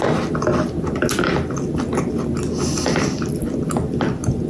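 A person chewing and biting food close to the microphone, with soft, irregular crunches and clicks.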